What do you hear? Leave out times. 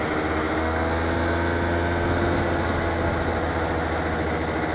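Scooter engine running steadily under way, its pitch drifting up and down with speed, with a low rumble of wind on the microphone.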